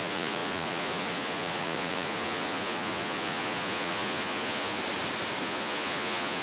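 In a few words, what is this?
water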